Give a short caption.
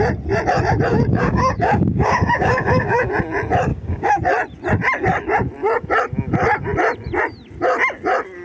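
A pack of dogs barking over and over, several voices overlapping, in a standoff between street dogs and a guardian dog escorting his female.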